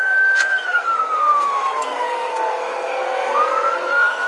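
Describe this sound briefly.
Police patrol car siren in wail mode, heard from inside the pursuing car over steady road noise.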